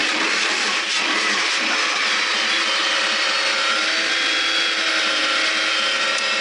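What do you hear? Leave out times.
Mercedes-Benz CLK GTR Roadster's 6.9-litre V12 catching and running at a high, steady idle with a whirring mechanical whine.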